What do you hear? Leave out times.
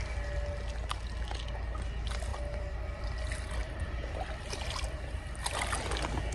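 Shallow creek water trickling, with small splashes and sloshing as a hand and foot move in the shallows.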